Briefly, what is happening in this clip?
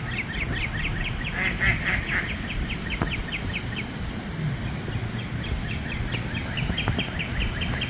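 Resting mallards making soft quacking calls.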